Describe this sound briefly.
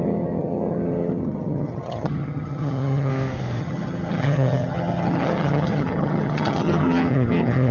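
Peugeot 107 rally car's engine at full throttle on gravel, its pitch climbing steeply through each gear and dropping at every shift or lift, over and over. It fades and swells as the car passes and comes round again.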